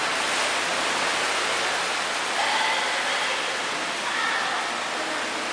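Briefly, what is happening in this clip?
Steady wash of splashing water echoing around an indoor pool.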